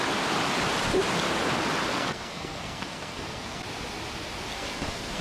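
Rushing water of a stream cascading over rocks at the head of a small waterfall, a steady hiss with a short bump about a second in. A little over two seconds in it drops abruptly to a quieter, duller rush.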